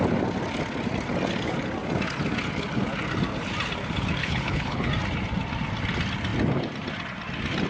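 Bücker 133 Jungmeister biplane's engine running as it taxis on the grass, with wind noise on the microphone.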